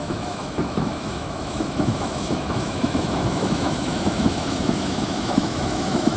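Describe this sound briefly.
GWR Hall class 4-6-0 steam locomotive 'Pitchford Hall' moving slowly past with hissing steam and scattered clanks and clicks from its wheels and motion, getting louder as it comes closer.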